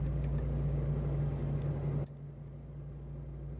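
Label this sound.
machine hum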